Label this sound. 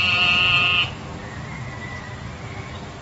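frog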